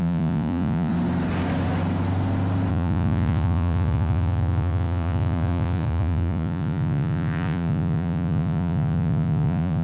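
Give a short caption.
Renault 4CV's rear-mounted 750 cc four-cylinder engine driving along.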